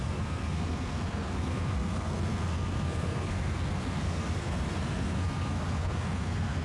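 Boat engine running steadily under way: a constant low drone with a wash of wind and churning water over it.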